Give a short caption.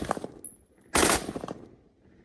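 FN FS2000 5.56 mm bullpup rifle fired in short bursts of automatic fire, several shots to a burst.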